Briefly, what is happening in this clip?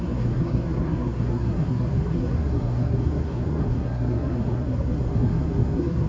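Freight train of tank cars rolling slowly past.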